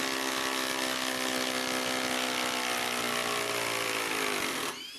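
Makita 18V brushless impact driver hammering steadily as it backs a long lag screw out of a wood stump. Its pitch sags slightly just before it stops, near the end.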